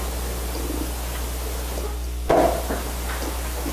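Steady low hum from a microphone and PA system during a pause in the talk, with one short, sharp sound about two and a half seconds in.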